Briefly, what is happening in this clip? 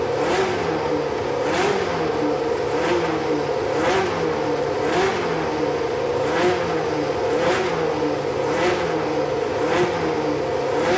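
Williams FW08 Formula One car's Cosworth DFV V8 idling steadily.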